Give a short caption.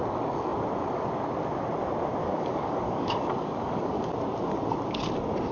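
Mountain stream rushing over rocks, a steady, even rush of water.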